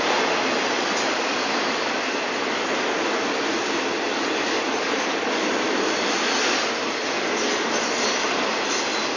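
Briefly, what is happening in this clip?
Autorack freight cars rolling past, a steady noise of steel wheels on rail.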